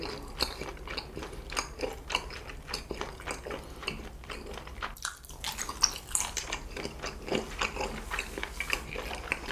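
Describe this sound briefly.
Close-miked eating sounds: wet chewing and smacking of spicy stir-fried noodles and grilled makchang, a dense run of small moist clicks.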